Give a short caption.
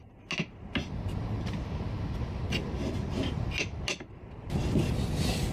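Irregular wooden clicks, knocks and light rubbing as the wooden parts of a home-made rigid heddle loom are handled and adjusted by hand.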